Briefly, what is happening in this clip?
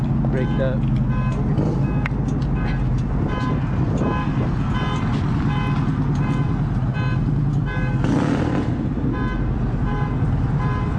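Motorcycle engine and wind rushing over the microphone while riding at speed, loud and steady.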